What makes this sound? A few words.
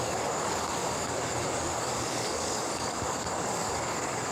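dog shaking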